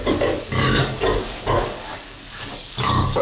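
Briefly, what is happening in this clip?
Domestic pigs grunting in a series of short grunts.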